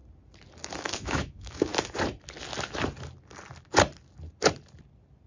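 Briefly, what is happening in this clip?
Thick glossy slime full of foam beads being stretched, folded and squeezed by hand, with sticky crackling, squishing and tearing sounds in uneven bursts.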